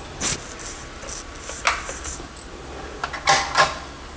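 A few scattered light clicks and taps, about four in all, two of them close together late on, over a faint hiss.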